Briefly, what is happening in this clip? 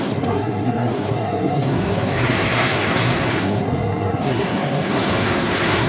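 Airbrush spraying: a steady hiss of air, with the highest part of the hiss dropping out briefly several times.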